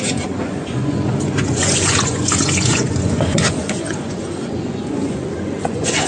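Water trickling and dripping, with scattered rustling and clicks and one sharp knock about halfway through.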